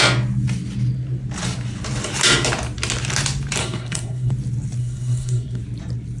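Crinkling and rustling handling noises, with a sharp click under half a second in and a louder one near two and a half seconds in, over a steady low hum.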